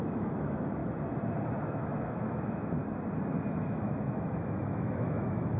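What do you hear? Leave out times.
Jet airliners taking off and climbing out: a steady, continuous jet engine rumble with no single sharp event, interrupted briefly where the recording cuts from one departure to the next.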